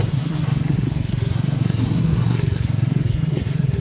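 A motor engine running steadily, a low drone that grows a little louder toward the middle.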